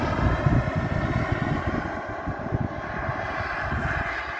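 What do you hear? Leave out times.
Radio-controlled model jet in flight: a high, steady engine whine that slowly fades as the jet flies away. Gusts of wind rumble on the microphone.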